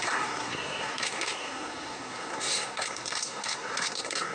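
Scattered sharp clicks, among them camera shutter clicks, with handling rustle and a brief voice near the start.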